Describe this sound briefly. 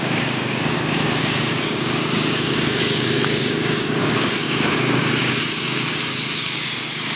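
Steady hiss of a KM Crackjet II air lance blowing a jet into an asphalt crack as it is worked along the crack.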